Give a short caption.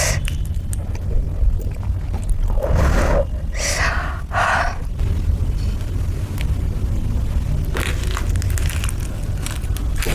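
Close-miked hand-eating of soft, very hot mashed rice.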